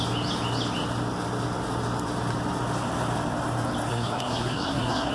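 A bird calling a quick run of short high notes twice, once near the start and again about four seconds in, over a steady low hum.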